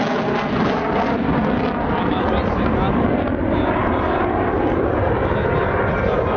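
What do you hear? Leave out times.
F-16 Fighting Falcon jet engine, loud and steady, as the jet flies its display manoeuvres overhead.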